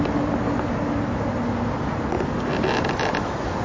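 Small sailboat under way: a steady low rumble with a faint hum that fades out after about a second. Light clicks and creaks come once near the start, again a little past two seconds, and in a short cluster around three seconds in.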